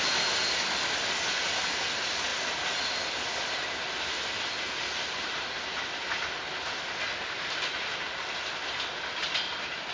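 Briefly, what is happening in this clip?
A freight train's wagons, covered hoppers and open gondolas, rolling past with wheels clacking over the rail joints.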